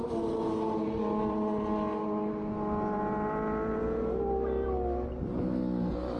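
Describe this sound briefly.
Car engine held at high revs while the car spins on asphalt, its pitch swelling and sagging slowly, mixed with a long, wavering tyre squeal.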